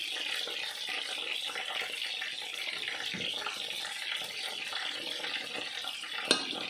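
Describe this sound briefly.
Hot oil sizzling steadily as battered potato strips and calamari rings deep-fry.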